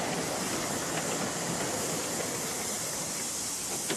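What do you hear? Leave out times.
A 5-inch gauge Simplex 0-6-0 miniature steam locomotive running along the track, hissing steam over the rumble of its wheels, with a few sharp clicks.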